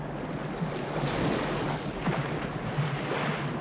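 Choppy sea water rushing and splashing around a small inflatable boat, with wind on the microphone; the rush swells about a second in and again after three seconds.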